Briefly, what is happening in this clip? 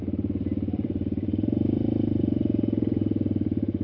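Dirt bike engine running under way, heard from on the bike.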